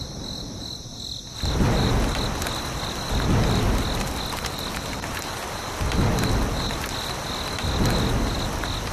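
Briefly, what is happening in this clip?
Thunderstorm ambience.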